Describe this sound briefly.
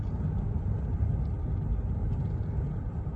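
Steady road and engine noise of a moving car heard from inside the cabin: a continuous low rumble with no breaks.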